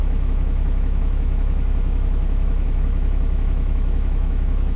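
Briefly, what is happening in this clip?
Mercedes-Benz O 405 city bus standing with its diesel engine idling, a steady low rumble.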